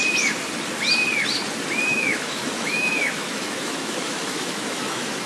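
A bird whistles the same short rising-and-falling note four times, about once a second, then stops. Under it runs a steady hiss of rain.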